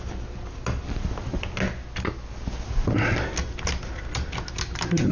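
Scattered light clicks and taps of small screws and hard plastic parts being handled inside an opened radio transmitter, as the last Phillips screw of its power board assembly is removed. The clicks come irregularly, a few at a time.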